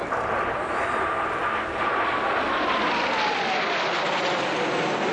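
A formation of Kawasaki T-4 jet trainers passing low overhead, their turbofan engines running loud. A whine in the jet noise falls steadily in pitch as they go by.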